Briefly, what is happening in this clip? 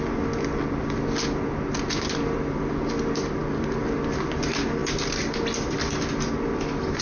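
A steady mechanical hum with many light, irregular clicks and taps scattered over it.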